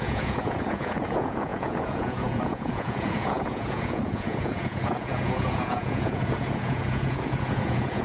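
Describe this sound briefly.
Fishing boat's engine running with a steady low hum, under heavy wind buffeting the microphone and the rush of the sea.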